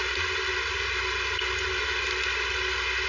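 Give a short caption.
A pause in speech: steady low background hiss.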